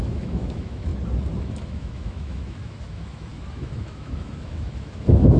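Thunder rumbling low, then a sudden louder clap of thunder about five seconds in.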